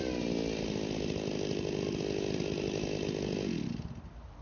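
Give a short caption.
Gas chainsaw running at full throttle in wood, its pitch dropping as the chain bites into the cut.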